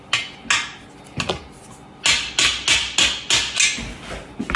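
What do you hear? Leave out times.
A screwdriver being struck against the hinge pin of a KitchenAid tilt-head stand mixer: sharp metal-on-metal taps in quick runs of several strikes, driving the pin out so the head can come off.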